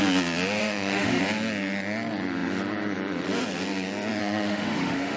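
Two KTM 250cc four-stroke motocross bikes racing together, engines revving hard. Their pitch rises and falls continuously as the throttle is worked.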